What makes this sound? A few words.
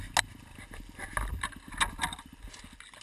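dirt bike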